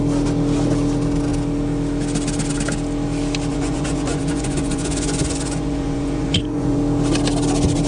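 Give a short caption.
A steady machine hum runs throughout, under the sounds of a cab floor being cleaned by hand.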